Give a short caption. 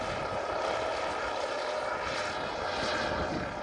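Small unmanned aircraft's propellers running steadily in flight under full payload, a continuous hum whose pitch drifts only slightly.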